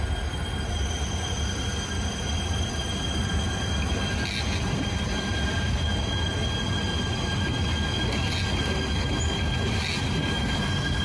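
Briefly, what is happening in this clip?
Out-of-service JR limited-express electric train rolling slowly past the platform. It gives a deep rumble of wheels and running gear.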